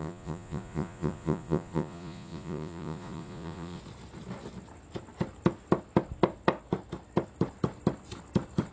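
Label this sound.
knife chopping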